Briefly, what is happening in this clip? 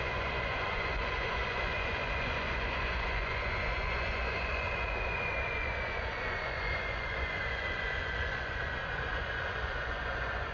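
Turbofan engines of a Boeing C-17 Globemaster III running.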